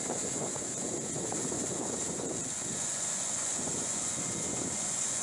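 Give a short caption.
Fiatagri 3500R tracked combine harvester running under load as it cuts and threshes rice while moving past, a steady dense machine noise with a constant high hiss over it.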